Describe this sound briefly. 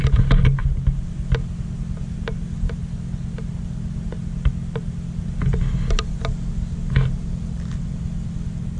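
Scattered clicks, knocks and rustles as a tabby cat moves around and brushes against the camera near a bowl of dry food.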